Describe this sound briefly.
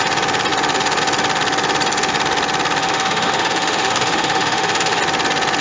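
A small machine running steadily: an even mechanical whirr with a constant hum tone that never changes.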